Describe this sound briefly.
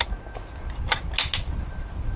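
About half a dozen sharp, separate metallic clicks from handling a bolt-action rifle, over a low wind rumble on the microphone.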